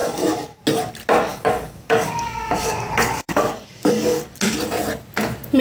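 Wooden spatula scraping and stirring a thick mix of semolina and milk in a pan, in quick repeated strokes about two a second. It is stirred fast so the semolina does not form lumps as it thickens for rava halwa.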